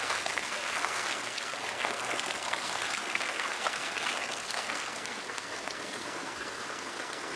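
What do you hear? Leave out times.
Running water rushing and trickling over the rocks of a shallow stone-edged pool, a steady even sound.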